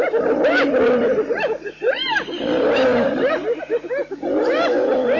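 Spotted hyenas giggling, yelping and whooping in a loud, overlapping chorus of rising and falling cries, mixed with growling, as the clan confronts a lioness.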